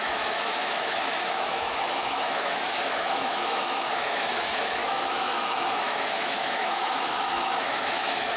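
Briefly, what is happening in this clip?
Handheld hair dryer running steadily on its low (first) speed setting, blowing hot air at the roots. A steady whine sits over the rush of air.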